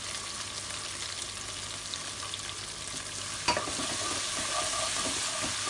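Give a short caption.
Curry leaves, garlic, ginger and green chillies sizzling in hot sesame oil in a nonstick wok, stirred with a wooden spatula.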